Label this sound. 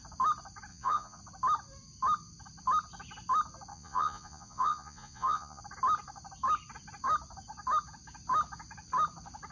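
waterhen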